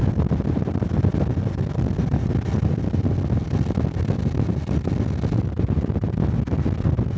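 Wind buffeting the microphone of a riding motorcycle, over the steady running of a Honda Cub 125 cc single-cylinder engine, with no breaks or changes.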